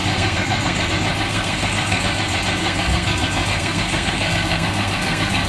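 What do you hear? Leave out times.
Tyre changer machine running with a steady motor hum and low drone.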